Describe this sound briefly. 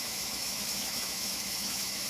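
A 48-inch vertical band saw running steadily while a log is fed through its blade, with a fast, even pulsing from the machine. A single sharp knock stands out late on.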